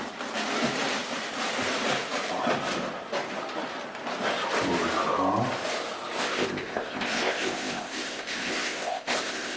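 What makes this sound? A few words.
rustling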